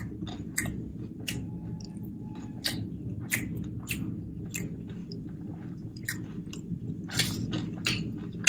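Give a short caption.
Close-miked chewing of a mouthful of wrap with the mouth closed.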